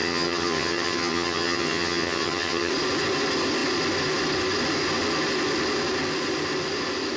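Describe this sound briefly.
Space Shuttle solid rocket booster firing during ascent, picked up by a microphone on the booster.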